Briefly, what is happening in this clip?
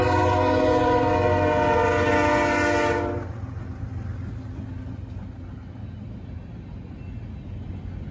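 A BNSF diesel freight locomotive's air horn sounds for the crossing.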